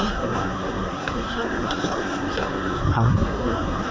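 Handling noise as things are picked up and the phone is moved: low rustling with a few faint clicks, and a soft thump about three seconds in.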